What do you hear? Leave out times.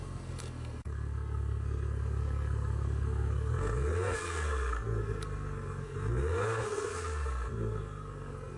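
Maserati Ghibli V6 exhaust idling and being blipped: about seven quick revs, each a sharp rise and fall in pitch, in groups of three, three and one, with the steady idle in between. The sound changes abruptly a few times where takes are cut together.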